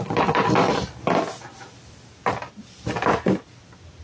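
Soft taps and knocks of sugar-coated chewy candy cubes being gathered and stacked by hand on a wooden tabletop: a quick cluster of taps in the first second and a half, then two more taps about a second apart.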